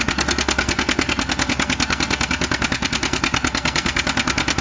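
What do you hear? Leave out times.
Two-cylinder John Deere tractor engine working hard under load as it drags a pulling sled, its exhaust popping in a fast, even beat.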